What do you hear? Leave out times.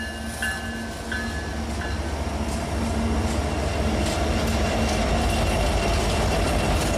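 Loaded coal train approaching and passing a grade crossing.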